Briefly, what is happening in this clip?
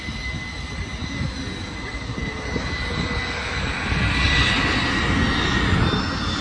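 Business jet's engines whining as it taxis: a steady high whine.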